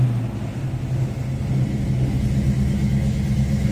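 Car engine idling steadily with an even low hum.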